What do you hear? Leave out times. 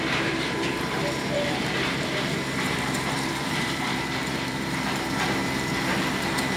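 Gypsum powder mill machinery running loudly and steadily: a constant hum with a high steady tone over it, and continual rattling and knocking.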